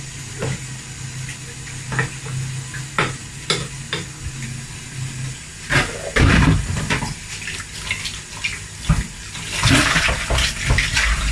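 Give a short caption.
Kitchen tap running into a stainless steel sink while a bowl is rinsed and scrubbed by hand, with knocks of the bowl against the sink.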